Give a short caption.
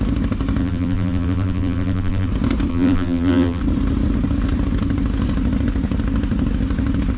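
ATV engine running at low revs with a steady drone.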